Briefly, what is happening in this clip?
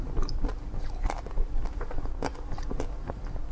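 Close-miked biting and chewing of a chocolate-coated ice cream bar: the hard chocolate shell cracks and crunches in many sharp, irregular bites, with wet chewing between them.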